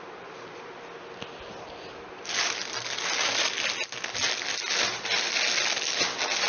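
Crinkling and rustling of a suit piece being unfolded and handled, starting about two and a half seconds in and going on busily after a steady low room hum.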